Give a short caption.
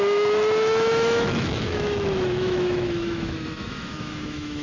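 BMW S1000RR inline-four engine heard from onboard on a race track, pulling hard with the pitch climbing.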